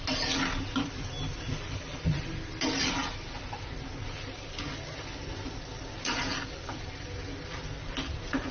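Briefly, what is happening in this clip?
Metal spatula stirring and scraping a samosa's potato-and-pea filling in a steel pan over the flame, with a low frying sizzle underneath.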